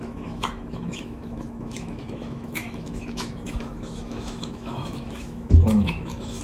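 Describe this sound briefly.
Close-miked chewing of soft amala with egusi soup, with scattered small wet clicks from mouths and fingers in the food.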